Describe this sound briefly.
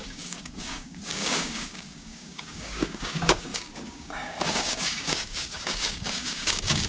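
Zip-lock plastic bag crinkling and rustling as it is handled and sausages are drawn out of it. The crinkling comes in several separate spells, with a few low thumps among them.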